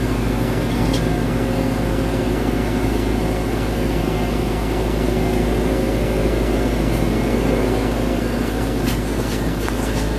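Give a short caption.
A steady mechanical hum with several held tones underneath.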